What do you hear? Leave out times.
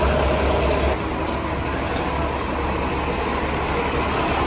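Articulated city bus's engine running with a deep, steady rumble at the stop.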